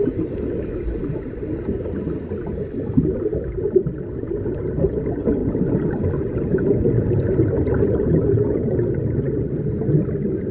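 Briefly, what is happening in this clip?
Underwater ambience picked up by a camera in a diving housing: a steady, muffled low rumble with gurgling water.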